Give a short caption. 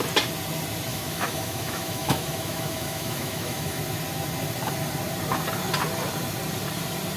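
Spoons and chopsticks clinking against ceramic bowls as bowls of chicken noodles are filled, over a steady hiss.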